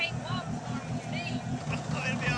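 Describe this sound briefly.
Ski boat engine running steadily at low speed, a low even hum.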